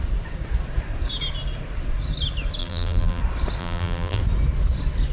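Small birds chirping and twittering, with short repeated calls and quick falling notes, over a steady low rumble.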